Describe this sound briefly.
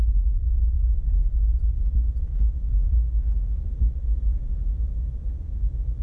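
Jeep Wrangler driving on a dirt road, with a steady low engine and road rumble heard from inside the cab.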